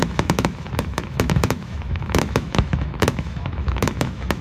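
Aerial fireworks display: shells bursting in rapid, irregular bangs and cracks, several a second, over a steady low rumble.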